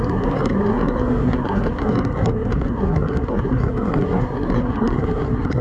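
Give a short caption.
Steady wind buffeting and road rumble on a bicycle's handlebar-mounted camera while riding along a paved road, with scattered light clicks.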